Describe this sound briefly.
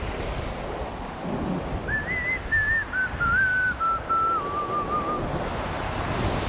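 Ocean surf breaking and washing over a rocky lava shoreline in continuous surges, with wind buffeting the microphone.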